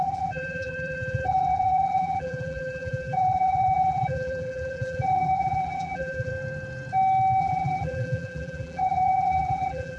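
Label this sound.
crossing siren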